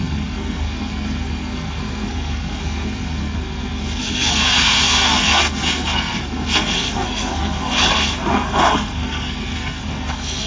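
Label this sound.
fire hose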